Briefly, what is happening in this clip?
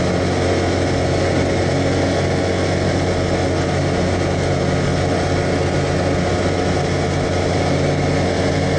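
A 2014 Arctic Cat side-by-side UTV's engine running at a steady cruising speed, a loud, even drone that shifts only slightly in pitch, over a continuous rushing noise.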